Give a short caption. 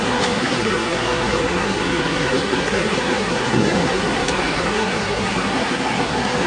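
Doosan Puma GT-3100L CNC turning center running under power: a steady machine hum carrying a couple of fixed tones.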